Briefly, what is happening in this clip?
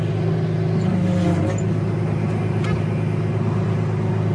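An engine running steadily at a constant low speed, with a continuous even hum.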